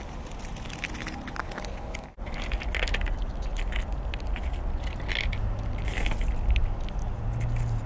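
Chipmunk chewing and crunching food: irregular small crunches over a steady hiss, with a brief break about two seconds in.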